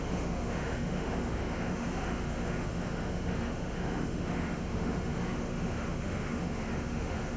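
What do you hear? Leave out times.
HO-scale brass F7 diesel model's electric motor and gearing running quietly as it rolls along the track, a low steady hum and hiss with a few faint clicks in the later part.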